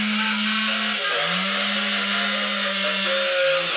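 Chainsaw running hard in a cut. Its engine note holds steady, drops briefly about a second in and picks up again, then breaks into short revs near the end.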